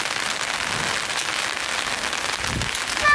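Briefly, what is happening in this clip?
Steady hiss of rain falling on a flooded street.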